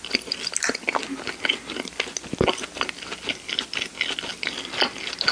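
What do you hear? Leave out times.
A person chewing cheese pizza, with a steady run of irregular mouth smacks and clicks and a few longer spells of chewing.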